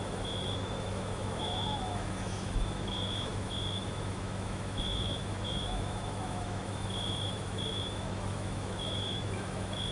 Ulupınar Mahallesi, Çıralı Yolu, Kemer/Antalya, Turkey - Nighttime
Aylak Yaşam Camp, night time sounds: owl, people, cars, dogs
30 July 2017